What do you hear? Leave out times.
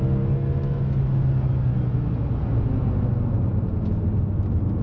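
BMW M6 E63's 5.0-litre V10 heard from inside the cabin under hard acceleration.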